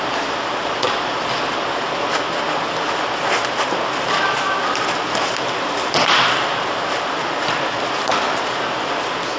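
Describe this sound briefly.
Soccer ball being kicked on indoor turf: a handful of sharp thuds over a steady hall noise.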